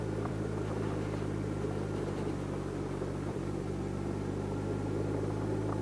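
Kawasaki GTR1400's inline-four engine running at a steady, even hum as the motorcycle rolls along a gravel track.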